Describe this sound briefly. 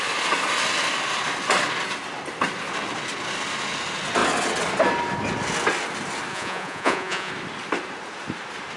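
Railway hopper wagons rolling slowly on jointed track: irregular clicks and clanks of wheels over rail joints and of couplings, with short, high wheel squeals now and then.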